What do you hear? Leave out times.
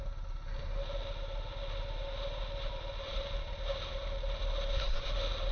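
Motorcycle engine running steadily with one held tone, under a heavy low wind rumble on a helmet-mounted camera.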